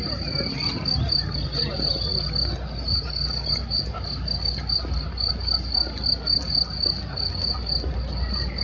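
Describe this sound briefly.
Insects chirping steadily in a high, fast-pulsing trill, over a constant low rumble.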